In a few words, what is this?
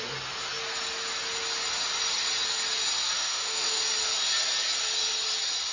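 power tool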